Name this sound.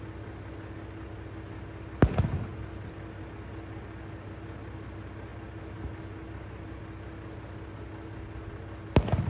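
fireworks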